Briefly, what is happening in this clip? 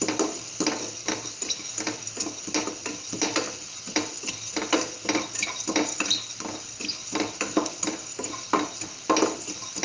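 Cumin and coriander seeds sizzling in a little hot oil in a steel pan as they are stirred.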